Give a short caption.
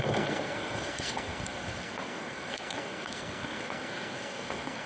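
Steady hiss with scattered clicks and knocks.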